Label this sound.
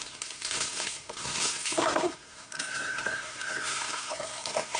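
chicken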